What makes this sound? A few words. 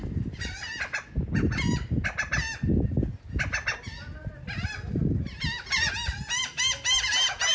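gull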